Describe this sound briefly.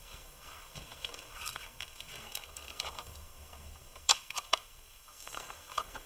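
Hands feeding thin wires through a 3D-printed plastic blaster grip: light scraping and rustling with scattered small clicks.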